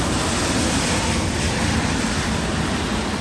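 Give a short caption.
Steady rain with a car driving past on the wet street, its tyres hissing on the wet road.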